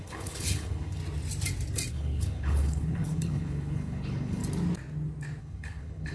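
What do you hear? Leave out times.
Raw rice being tipped and scooped by hand from a steel bowl into a steel mixer-grinder jar: grains rustling and pattering onto the metal, with sharp clinks of the bowl knocking the jar.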